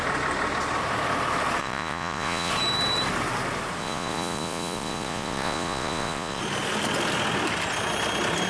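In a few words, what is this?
truck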